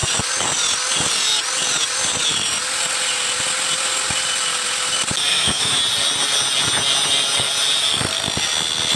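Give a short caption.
Handheld angle grinder grinding hardened leaf-spring steel, its motor whine sagging in pitch each time the disc bites into the metal and recovering as it eases off.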